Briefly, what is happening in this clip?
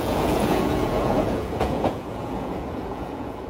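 Level crossing alarm ringing as an electric train approaches and passes close by, its wheels clattering over the rail joints.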